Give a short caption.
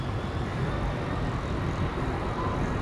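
Boeing 747-400 jet engines at takeoff power during the takeoff roll.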